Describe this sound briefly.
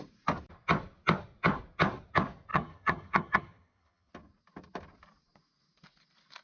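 Hammer driving nails into wooden roof boards.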